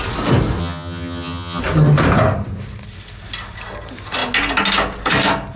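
Metal farm trailer knocking and clanking as it is loaded with olive branches: a series of sharp knocks, the loudest about two seconds in, with a quick cluster near the end.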